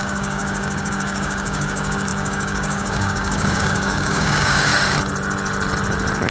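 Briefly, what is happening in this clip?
Magni M16 autogyro in cruise flight: its engine and pusher propeller drone steadily under a rush of air noise.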